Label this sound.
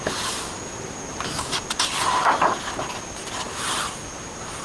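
book pages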